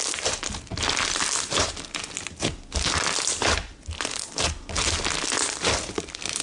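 Slime full of mixed-in beads being squeezed and folded by hand, giving bursts of crinkly crackling and popping air pockets, several squeezes with short pauses between. The crunch is held back by the large amount of clear base in the slime, by the maker's own account.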